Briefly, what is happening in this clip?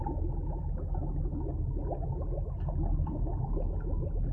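Underwater water noise.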